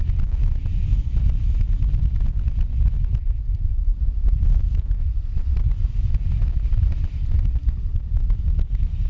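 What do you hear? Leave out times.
Storm-force wind, around 55 knots, buffeting an exposed camera microphone on a sailboat's stern as a heavy, steady rumble, with a fainter hiss of breaking waves and spray.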